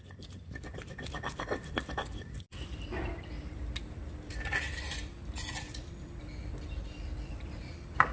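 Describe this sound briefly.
Stone pestle grinding and scraping spice paste in a flat stone mortar, with sharp stone-on-stone clacks.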